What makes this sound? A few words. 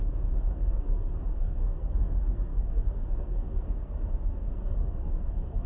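car interior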